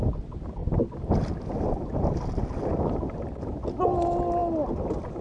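Wind on the microphone and choppy water against a boat, with a man's loud, drawn-out shout of "Bruh!" about four seconds in.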